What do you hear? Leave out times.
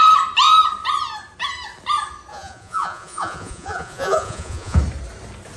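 Five-week-old Boerboel puppies whining and yipping.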